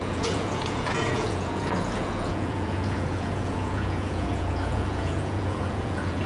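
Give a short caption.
Olive oil poured from a bottle into a metal spoon and drizzled onto a raw fish fillet on parchment paper.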